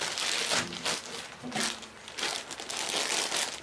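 Clear plastic shirt bag crinkling and rustling as it is handled, in a run of irregular crackly rustles.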